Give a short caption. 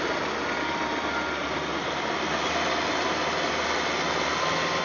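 Kubota M6040SU tractor's four-cylinder diesel engine running steadily as it works through a wet paddy field, with the rotary tiller churning the mud.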